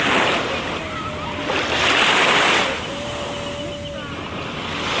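Waves breaking on a beach: three surges of surf hiss, one at the start, one about two seconds in and one near the end, over a steady wash of sea noise.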